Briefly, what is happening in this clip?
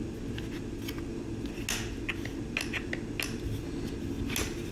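Hard plastic clicks from a Milwaukee ROVER pocket flood light as its pivoting head and folding stand are turned and snapped into place in the hand.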